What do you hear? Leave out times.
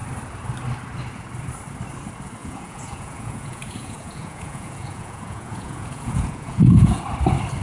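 A road vehicle passing by.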